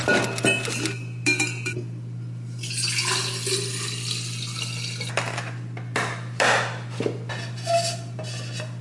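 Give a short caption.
A large insulated tumbler being filled and closed on a kitchen counter.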